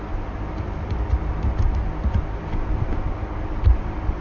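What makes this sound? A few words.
computer keyboard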